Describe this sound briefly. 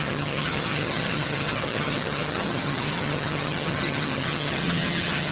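Dump truck's diesel engine running steadily with its tipper body raised to unload coal, under a continuous rushing noise.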